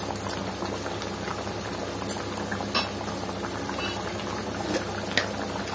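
Thick tamarind fish curry boiling in a kadai, a steady bubbling with occasional sharp pops.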